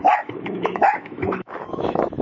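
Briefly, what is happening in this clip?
A dog barking and yipping in quick succession while splashing in water.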